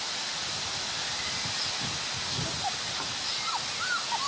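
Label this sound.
puppy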